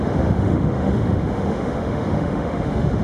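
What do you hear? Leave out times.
WAG-5 electric locomotive sounding its horn.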